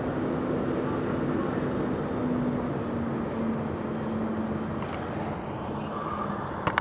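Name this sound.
engine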